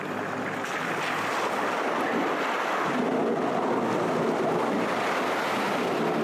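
Toyota LandCruiser reversing through a muddy bog hole: water and mud sloshing and churning around the tyres over the engine. A short knock near the end.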